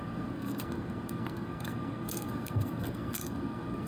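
A lop rabbit biting at a broom handle: a run of small sharp clicks of teeth on the handle, with two louder clicks a little past halfway and about a second later.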